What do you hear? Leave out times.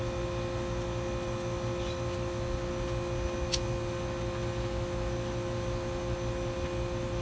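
A steady hum holding two pitches, over a low rumble, with a few faint clicks scattered through it from rubber bands being stretched onto a watermelon.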